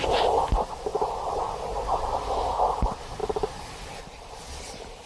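Handling noise as a bin is tilted and lowered by hand: a low rustling rumble with two light knocks, about a half and three seconds in.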